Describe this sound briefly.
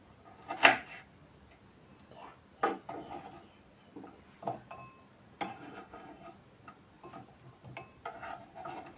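A knife cutting an onion on a chopping board.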